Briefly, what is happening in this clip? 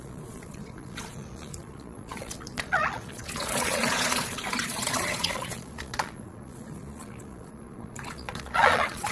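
A large foam block sponge squeezed and released again and again in plain rinse water in a plastic basin.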